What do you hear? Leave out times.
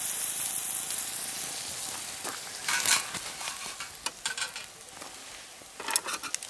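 Meat sizzling on a wire grill over a burning yeontan coal briquette, a steady hiss with fat crackling and popping throughout.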